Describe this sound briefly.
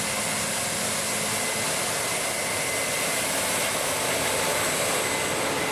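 Case IH 8230 combine harvester with a Shelbourne stripper header running while harvesting wheat, a steady machine din.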